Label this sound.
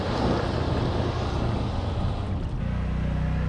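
UTV engine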